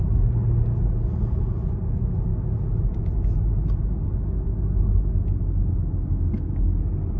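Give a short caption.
Steady low rumble of engine and road noise inside a Škoda's cabin, cruising at about 50 km/h.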